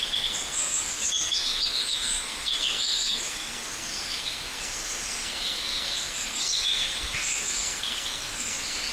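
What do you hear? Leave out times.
Small songbirds chirping and trilling in quick, high-pitched notes that come and go over a faint background hiss.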